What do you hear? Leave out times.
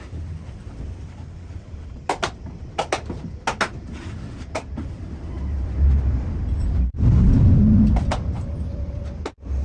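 Hand work on a drywall cabinet: scattered sharp taps and clicks, with stretches of low rumble.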